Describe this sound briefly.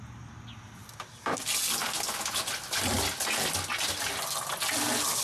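Water softener brine tank being tipped and emptied: dirty water sloshing and pouring out in uneven gushes, with a few knocks from the plastic tank.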